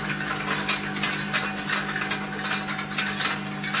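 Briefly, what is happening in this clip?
Bouillon-cube bag packing machine running.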